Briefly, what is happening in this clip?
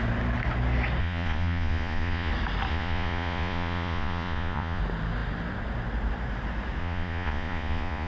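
Rush-hour city traffic heard from a moving bicycle: a steady low rumble of road noise.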